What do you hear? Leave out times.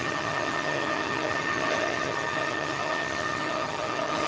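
A 4 m³ TMR feed mixer with an electric drive running steadily: a continuous mechanical running noise with a held whine in it.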